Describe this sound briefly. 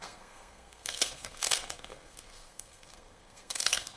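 Fresh long green peppers being cut into pieces with a small paring knife.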